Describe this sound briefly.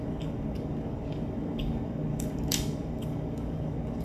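Crab leg shells cracking and snapping as they are broken apart by hand: a scattering of short, sharp cracks.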